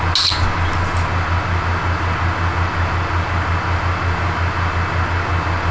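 A single sharp click of a computer key about half a second in, with a few faint ticks just after, over a steady low electrical hum.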